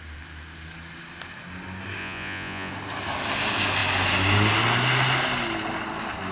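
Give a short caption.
A car engine revving hard as the car slides past on snow, rising in pitch and getting louder as it nears, with a hiss of tyres and thrown snow loudest when it is closest.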